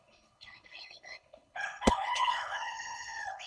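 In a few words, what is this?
rooster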